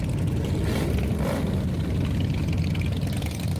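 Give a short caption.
A procession of Harley-Davidson motorcycles riding slowly past, their V-twin engines running loud and low.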